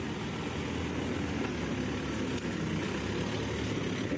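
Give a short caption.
Backhoe loader's diesel engine running steadily with a low, continuous hum while the machine works mud with its front loader bucket.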